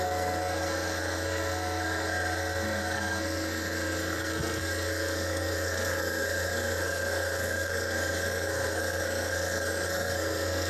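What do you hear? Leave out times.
Copeland 9RS refrigeration compressor running with a steady hum, newly converted from MP39 to R134a refrigerant.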